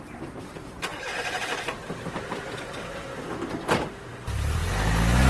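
Footsteps at the start, a single knock about three and a half seconds in, then a car engine that starts about four and a half seconds in and runs steadily, growing louder.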